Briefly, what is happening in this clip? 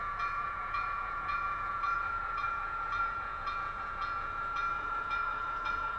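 QSI DCC sound decoder in an HO-scale SW7 diesel switcher model.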